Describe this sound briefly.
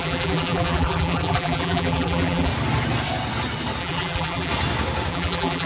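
Engine-driven portable band sawmill running steadily while its blade saws through a log. The high cutting hiss drops out briefly a few times over the engine's drone.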